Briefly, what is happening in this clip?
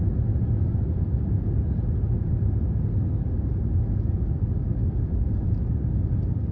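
Loud, steady cabin noise of an airliner rolling down the runway after landing.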